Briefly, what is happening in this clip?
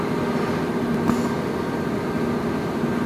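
Industrial flatlock cylinder-bed sewing machine's motor running with a steady hum.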